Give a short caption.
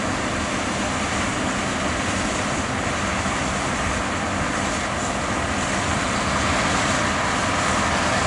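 A John Deere combine harvester and a John Deere 8RX tracked tractor running close by in a steady, loud machinery drone of engines and threshing gear.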